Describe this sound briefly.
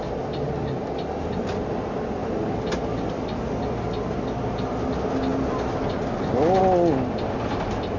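City bus driving, heard from inside the front of the cabin: steady engine and road noise with a constant hum.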